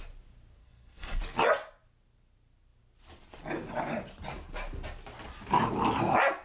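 Young boxer puppy barking and growling in a burst of play: a short sound right at the start, a loud bark about a second in, then a longer run of growly barking from about two and a half seconds in, loudest near the end.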